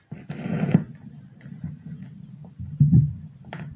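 Turntable tonearm lowered onto a spinning 45 rpm vinyl single: a burst of handling noise ending in a thump as the stylus lands just before a second in, then a steady low hum from the lead-in groove with scattered clicks and another low thump about three seconds in.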